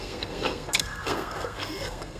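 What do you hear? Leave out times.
Close-up chewing and biting of crisp food, stir-fried broccoli with shrimp, fried chilies and fresh lettuce, with many short crunches spread throughout and some lip and mouth sounds.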